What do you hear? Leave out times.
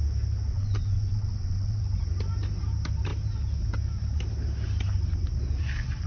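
Insects droning steadily at a high pitch in a rice paddy, with short higher chirps here and there, over a constant low rumble and scattered sharp clicks.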